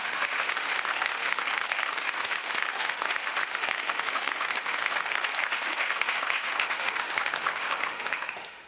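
Audience applauding, dense even clapping that fades out about eight and a half seconds in.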